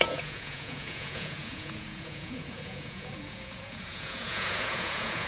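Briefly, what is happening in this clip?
Diced pork frying in a large steel wok, sizzling.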